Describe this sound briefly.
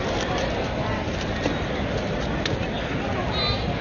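Indistinct chatter of many people in a large hall, steady throughout, with a few sharp clicks.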